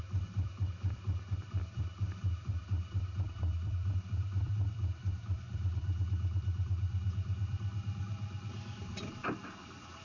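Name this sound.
truck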